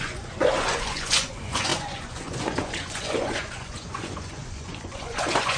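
Water splashing and sloshing in a plastic tub as hands grope in it for live bass, in irregular splashes.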